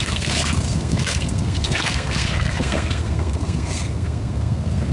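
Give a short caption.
Shallow muddy water splashing and sloshing, with grass rustling, as a woven bamboo fish basket is pushed through it and lifted out. Water trickles off the basket between irregular swishes.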